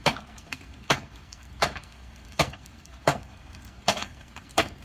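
Hand-forged Viking axe chopping into a wooden plank clamped in a vise: about seven sharp chops, one every three-quarters of a second, with two lighter ones near the end. These are test chops of the freshly finished axe.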